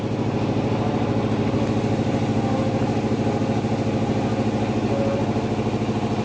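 25 kVA diesel generator running steadily at constant speed: an even engine drone with a fast, regular pulse that does not change.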